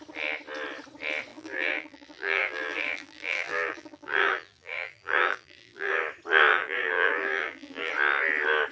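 Indian bullfrogs calling: short, evenly repeated croaks, about one and a half to two a second, that thicken into an overlapping chorus over the last few seconds. Bright yellow males calling in the breeding season.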